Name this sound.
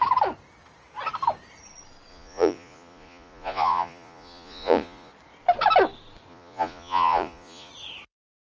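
horse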